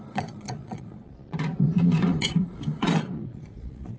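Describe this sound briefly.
Small clicks of a screwdriver working the air cleaner cover screw on a Poulan 245A chainsaw.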